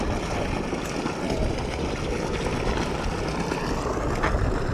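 Wind buffeting the microphone outdoors, a steady low rumbling noise with a few faint clicks.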